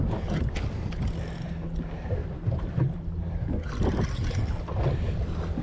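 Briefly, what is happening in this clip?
Twin Mercury Verado 300 V8 outboards idling with a steady low hum, under wind buffeting the microphone.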